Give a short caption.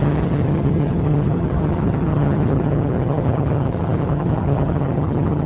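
Light airplane's engine and propeller droning steadily in flight, with air noise, heard from inside the cockpit. The engine is running high in the mountains, where it has lost much of its power.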